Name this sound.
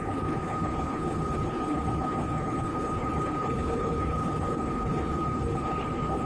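lathe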